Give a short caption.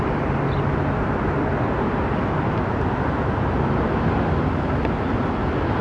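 Delta Airbus A319 jetliner on final approach.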